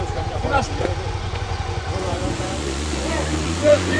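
A vehicle engine running under voices, with a low rumble at first and a steady low hum from about halfway through.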